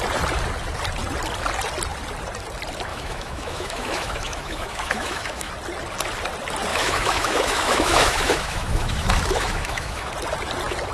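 Water splashing and sloshing as a hand stirs it in a metal basin, with many small drips and splashes, louder about 6.5 to 8.5 seconds in.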